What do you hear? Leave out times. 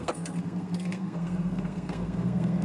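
Jeep Wrangler's 4.0-litre straight-six engine running on a rough dirt track, with many sharp rattles and clicks from the body and loose gravel.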